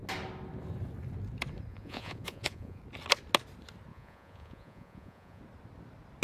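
Novritsch SSG96 spring-powered airsoft bolt-action sniper rifle being cycled, a drawn-out rasp followed by several light clicks, then firing one sharp shot near the end.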